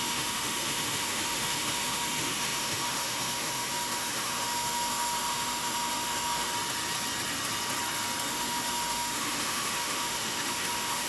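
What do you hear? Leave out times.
Band sawmill cutting through a mahogany cant.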